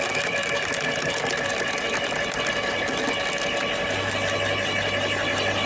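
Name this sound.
garden shredder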